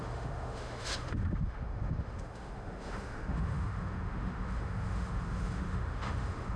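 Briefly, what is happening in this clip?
Steady low outdoor background rumble.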